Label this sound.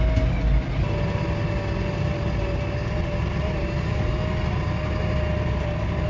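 backhoe loader engine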